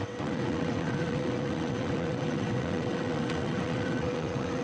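The V150 record TGV running flat out at about 538 km/h: a steady rushing roar with a steady whine through it. The level dips for a moment just after the start, then holds.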